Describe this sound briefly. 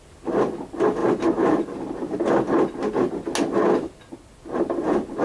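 A 3D-printed quasi-direct-drive robotic actuator with a two-stage herringbone planetary gearbox, swinging a robot leg back and forth at high speed. Each quick move gives an irregular burst of gritty motor and gear noise.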